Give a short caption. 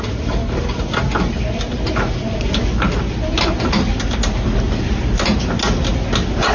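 Scattered, irregular small clicks and taps of a hand tool and wires being handled against a griddle's stainless steel housing and terminal block while a power cable is wired in.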